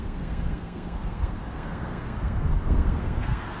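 Wind rumbling on the microphone, with a car approaching along the street, its road noise growing toward the end.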